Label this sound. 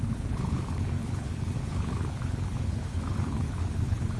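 cat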